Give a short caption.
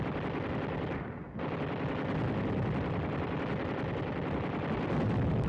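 Heavy gunfire and explosions.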